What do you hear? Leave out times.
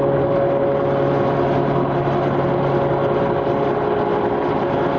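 Stamping press line running: a steady, loud industrial machinery drone with several held hum tones, without any strikes or bangs.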